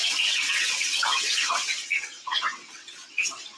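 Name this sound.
water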